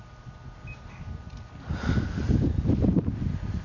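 Wind buffeting the camera's built-in microphone as an irregular low rumble, gusting much louder from about two seconds in.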